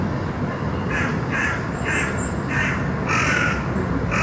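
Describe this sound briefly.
A bird cawing.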